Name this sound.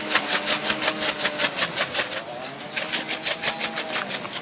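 spice shaker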